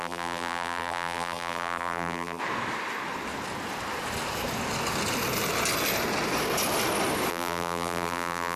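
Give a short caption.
Trams running on street track, with wheel-on-rail running noise and the road traffic alongside mixing into a steady din that swells as vehicles pass.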